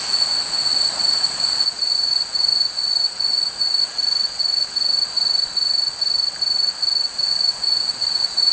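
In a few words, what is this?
insects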